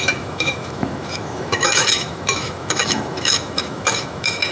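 Wire whisk scraping chopped herbs off a ceramic plate into a bowl of oil, its wires clicking faintly and irregularly against the china, about three light clicks a second.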